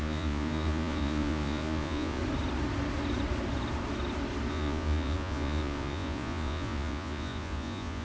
淡水線, New Taipei City - In the next MRT track
Insect sounds, Traffic Sound, MRT trains through, Bicycle sound, In the next MRT track
Zoom H2n MS+XY +Spatial Audio